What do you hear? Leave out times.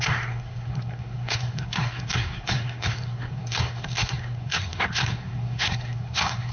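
Knife chopping green onions on a plastic cutting board.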